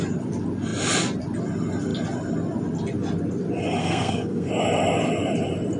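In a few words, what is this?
cat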